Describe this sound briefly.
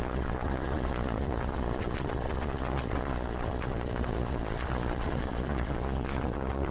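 Wind rushing over the microphone of a moving four-wheel drive, over the steady drone of the Toyota LandCruiser's engine and its tyres on sand as it tows a caravan along the beach.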